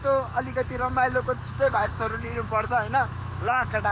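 A man's voice calling out and vocalizing without clear words, over the steady low hum of a motorbike being ridden.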